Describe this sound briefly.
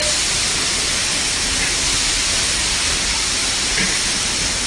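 Waterfall pouring onto rocks close by: a steady, even rush of falling water.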